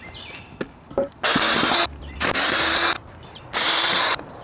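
Cordless drill running in three short bursts of about half a second each, backing screws out of a wooden 2x4 stand so the studs can be taken apart.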